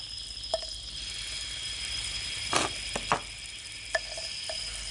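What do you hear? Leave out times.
White chalk blocks soaking in a glass bowl of water, fizzing and crackling steadily as air bubbles out of them.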